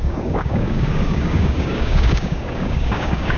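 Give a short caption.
Wind buffeting a helmet-mounted action camera's microphone at speed, over the rumble of mountain bike tyres on a dirt trail, with scattered knocks and rattles from the bike over bumps.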